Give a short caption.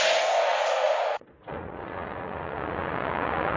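Several 1/64 diecast cars rolling down an orange plastic Hot Wheels drag track.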